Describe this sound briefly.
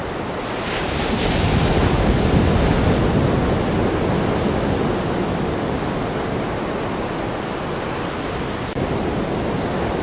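Ocean surf.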